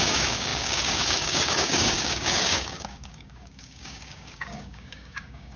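Clear plastic wrapping crinkling as a camera body is pulled out of its bag, for about three seconds, then a few faint handling clicks.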